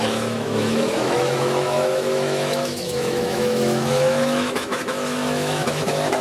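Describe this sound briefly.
Chevrolet Silverado pickup's swapped 5.3-litre LS V8 held near redline while the truck spins donuts, a steady high engine note over the hiss and squeal of the spinning rear tyres.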